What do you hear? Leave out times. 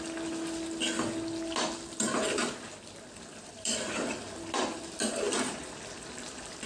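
A pan of chickpea and potato curry sizzling and bubbling steadily on the stove.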